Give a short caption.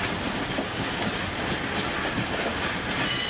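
A train passing on the line, wheels clattering over the rail joints. It is loud and steady for most of the time.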